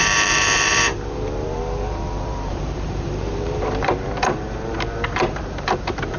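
An electric door buzzer sounds once for about a second and cuts off. From about four seconds in come a string of sharp clicks and knocks as the front door's lock and latch are worked.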